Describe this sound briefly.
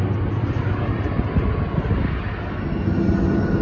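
Double-stack intermodal freight train rolling past at close range: a steady low rumble of wheels and cars on the rails.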